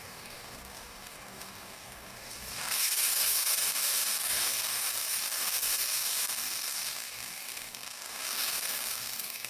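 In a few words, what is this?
frying steak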